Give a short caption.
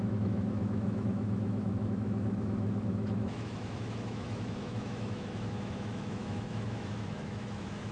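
Heavy farm machinery engines running steadily.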